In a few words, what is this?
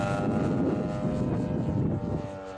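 model airplane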